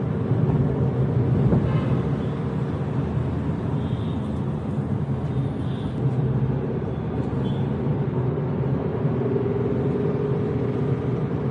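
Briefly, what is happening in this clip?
Car driving in traffic: steady engine and road rumble.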